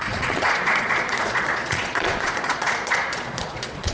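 Audience applauding, dying away near the end, with one louder clap about two seconds in.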